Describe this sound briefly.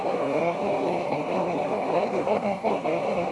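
Copper coil jet alcohol stove burning steadily under a pot of water that is close to the boil, a constant rushing flame noise.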